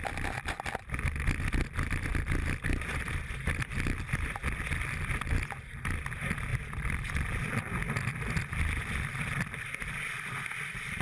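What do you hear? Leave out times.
Skis sliding and scraping over packed snow, picked up by a camera mounted on the ski binding: a loud, continuous rushing and rumbling.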